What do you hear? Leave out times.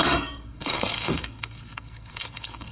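Parts in plastic bags being handled and set down on a wooden workbench: bags crinkling, with several sharp clinks and knocks of hard parts.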